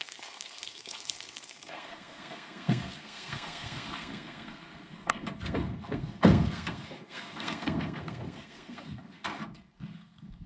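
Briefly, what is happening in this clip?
Campfire crackling.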